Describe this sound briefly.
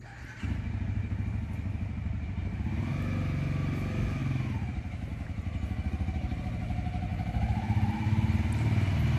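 A motorcycle engine approaching, growing louder as it draws near, its pitch rising and falling several times as the throttle is opened and eased off.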